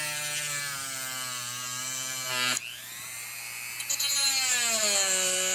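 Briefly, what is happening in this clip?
Small electric rotary tool with a cut-off disc cutting into wood. Its high whine sinks in pitch and recovers.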